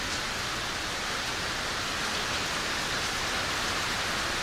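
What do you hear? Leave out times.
Steady rain falling, an even hiss of drops.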